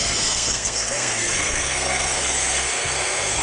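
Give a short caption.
Electric mitre saw cutting through a wooden plank.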